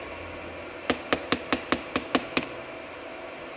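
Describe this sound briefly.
Electric pump of a honey filtering setup running with a steady hum.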